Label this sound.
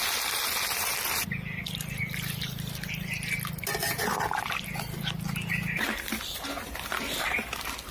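frying food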